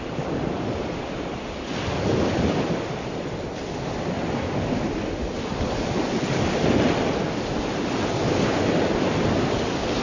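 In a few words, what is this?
wind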